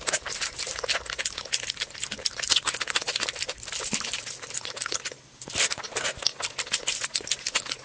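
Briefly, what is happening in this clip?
Close-miked eating: wet chewing and smacking with crunching, as curry and rice are eaten by hand, with squelching as the curry-soaked rice is mixed with the fingers.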